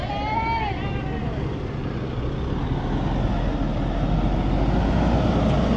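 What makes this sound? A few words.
truck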